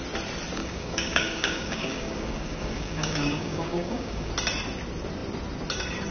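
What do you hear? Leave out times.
Melted butter and cream sizzling in a frying pan while a metal spoon stirs and scrapes it.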